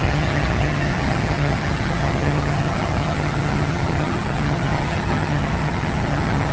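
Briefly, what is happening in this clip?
Steady outdoor background noise: an even, low-weighted hiss and rumble with no distinct events.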